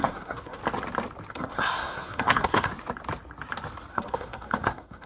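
Rapid, irregular small clicks and taps of hard plastic being handled as an action figure is worked into a toy helicopter's cockpit.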